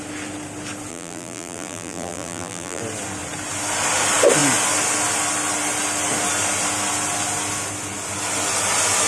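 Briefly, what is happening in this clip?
Electric motor turning the steel drum of a maggot-drying machine, with a steady hum, while dried maggots slide out of the turning drum in a rushing rustle that swells and fades several times.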